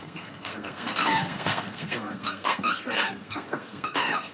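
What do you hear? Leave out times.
Chihuahua puppies play-fighting, giving short high-pitched yips and squeaks in quick, irregular bursts.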